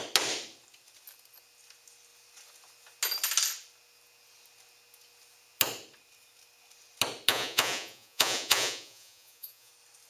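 Claw hammer tapping 6-penny nails into a plywood board through the edge of a stretched beaver hide, in short bursts of one to three sharp strikes spaced a second or two apart.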